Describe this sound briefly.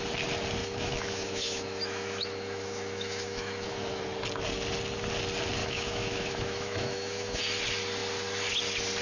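Upright vacuum cleaner running with a steady whine while its hose and crevice tool suck up dry debris from carpet, the grit crackling and rattling irregularly up the hose.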